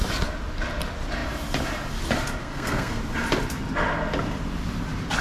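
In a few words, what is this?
footsteps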